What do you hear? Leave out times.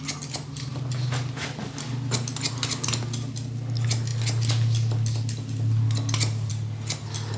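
Barber's scissors snipping wet hair, many crisp snips in quick irregular runs. A low steady hum runs underneath, slowly falling in pitch.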